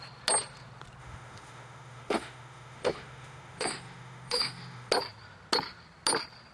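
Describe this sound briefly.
A hammer drives steel splitting wedges into a green maple log.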